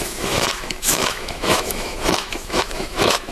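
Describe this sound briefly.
Mouthfuls of refrozen shaved ice being bitten off a block and chewed.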